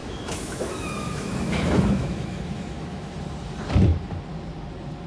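Siemens C651 train's sliding passenger doors closing: an air hiss about half a second in, a thud at about two seconds, and a louder thud about two seconds later over a low steady rumble.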